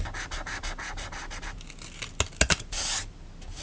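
Fine-tip pen scratching quick short strokes on grid paper for about two seconds, then a few sharp taps. Then a hand rubs twice across the paper, pressing a sticker flat.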